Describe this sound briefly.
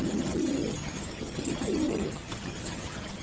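Domestic pigeons cooing: many low, repeated falling coos from several birds, over a steady hiss of rain.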